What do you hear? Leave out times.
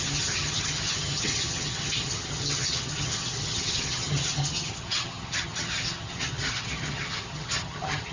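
Steady rushing hiss of water that starts suddenly.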